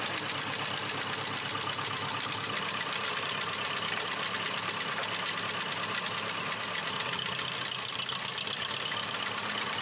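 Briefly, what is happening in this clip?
1957 Ferguson FE-35 tractor engine running steadily at low revs through its vertical exhaust stack while the tractor is driven slowly.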